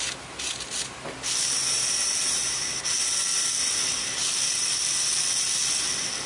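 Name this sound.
electric motor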